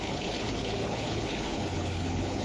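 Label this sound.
flour mill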